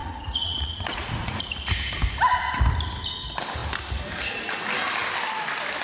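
Badminton rally on a wooden sports-hall floor: sharp racket strikes on the shuttlecock, shoe squeaks and footfalls. The strikes and squeaks stop about four seconds in as a player lunges to the floor, and clapping and voices follow.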